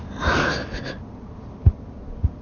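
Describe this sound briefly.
A distressed woman's gasping breaths.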